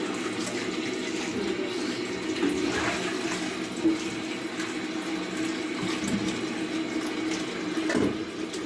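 Kitchen tap running steadily into the sink while a bowl with a piece of beef is rinsed under it, with small clinks of dishware and one sharp knock near the end.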